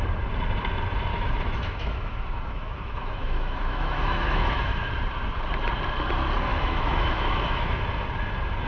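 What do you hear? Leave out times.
Motorcycle on the move, recorded from the bike.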